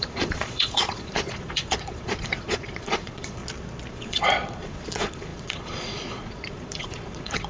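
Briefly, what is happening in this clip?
Close-miked mouth sounds of a man eating truffle cream pasta: chewing noodles.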